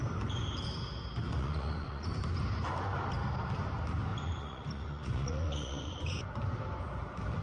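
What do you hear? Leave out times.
Basketballs bouncing on a hardwood gym floor in quick irregular thuds, with short high squeaks of sneakers on the court scattered throughout, echoing in a large gym.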